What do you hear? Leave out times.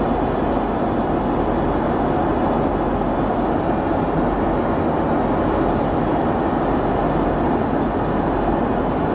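Steady, even rushing noise of an airliner in flight, heard from inside its lavatory.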